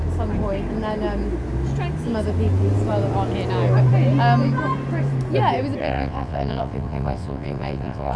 Efford Walk Two: More on Crazy Glue group mural - More on Crazy Glue group mural